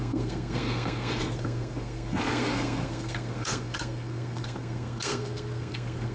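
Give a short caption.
Front-panel push-button switch of a Radiotehnika U-101 stereo amplifier being pressed again and again, a string of sharp separate clicks, to check that the refitted button works.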